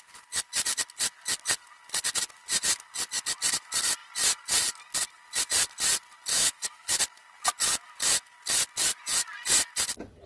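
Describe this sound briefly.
Domestic electric sewing machine stitching.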